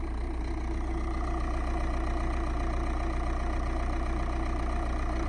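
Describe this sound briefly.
Volkswagen ALH 1.9 TDI four-cylinder diesel idling on its first start after a cylinder head install.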